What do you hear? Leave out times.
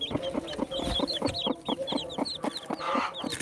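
Newly hatched chicks peeping in rapid, high-pitched chirps, over a broody hen's even run of low clucks.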